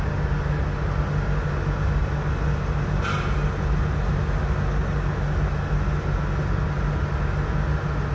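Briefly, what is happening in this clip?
Steady low mechanical hum and hiss, like a motor or traffic drone.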